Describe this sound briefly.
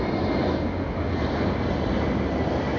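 Boeing 747's four jet engines at takeoff thrust as the jet climbs out close overhead.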